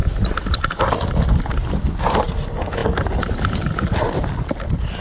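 Mountain bike descending a natural trail: tyres crunching and the bike rattling in a run of sharp, irregular knocks, over heavy wind rumble on the microphone.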